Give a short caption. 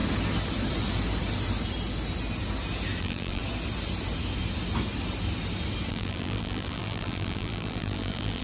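Steady hum and hiss of door assembly line machinery running, with no single sound standing out.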